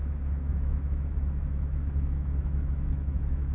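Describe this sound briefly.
Renault Clio RS 172's 2.0-litre four-cylinder engine and tyre rumble heard from inside the cabin, with a steady drone while cruising.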